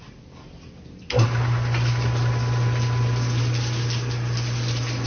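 Water from a garden hose suddenly gushes on about a second in and sprays steadily onto the concrete floor of a pig pen, washing the piglets. Under the spray runs a steady low hum from the electric water pump that feeds the hose.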